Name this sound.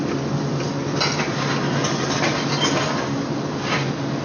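cylinder head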